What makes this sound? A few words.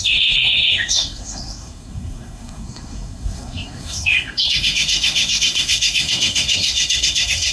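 bird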